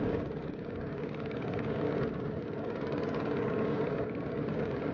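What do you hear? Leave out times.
A river trawler's engine running steadily under way, a loud, even drone with a strong hum, over the rush of water along the hull.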